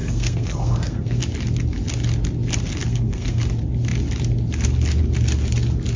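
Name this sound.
massage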